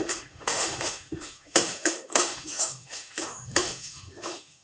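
Steel spoon scraping and tapping against a ceramic-coated wok as onions, green chillies and ginger-garlic paste are stirred and sautéed in oil: irregular strokes about once or twice a second, stopping near the end.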